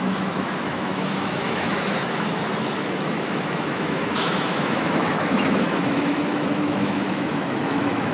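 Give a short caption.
Bangkok city bus running, heard from inside the cabin: steady engine hum and road noise.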